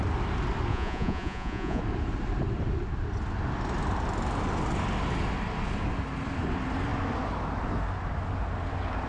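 Steady wind rush and rumble on the microphone of a GoPro mounted low on a moving fixed-gear bicycle, with tyre noise from the asphalt and street traffic mixed in.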